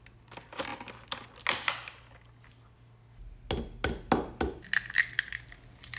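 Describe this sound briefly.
Baking prep sounds: glass bowls and dishes clinking and being set down, and ingredients tipped into a glass mixing bowl.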